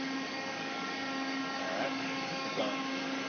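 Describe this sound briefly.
Mori Seiki CL-153M CNC lathe running: a steady machine hum with several high steady tones over it, the lowest tone pulsing slowly.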